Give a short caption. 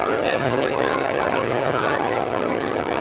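Audience chatter.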